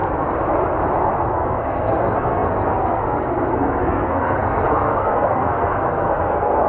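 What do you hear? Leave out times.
Kawasaki T-4 jet trainers' twin turbofan engines running at takeoff power, a loud steady jet roar as the jets roll down the runway and climb away. Strong wind buffets the microphone.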